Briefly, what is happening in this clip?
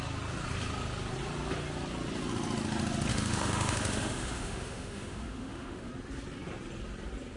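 Street traffic.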